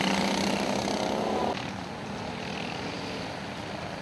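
Racing go-kart engines buzzing close by as karts pass, dropping suddenly to a quieter, more distant drone about one and a half seconds in.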